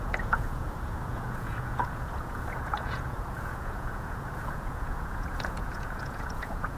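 Water rushing and lapping along the hull of an RC model sailboat under way, with wind buffeting the microphone of the camera mounted on its deck. Scattered short ticks sound over the steady noise.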